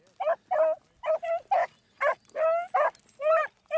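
Beagles baying on a rabbit track in a rapid run of short bays, about three a second, with one longer drawn-out note in the middle.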